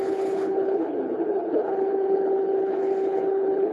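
Turret traverse of a Heng Long 1/16 RC Merkava Mk IV tank: a steady whine that dips in pitch about a second in, holds steady again, then stops near the end as the turret comes to centre.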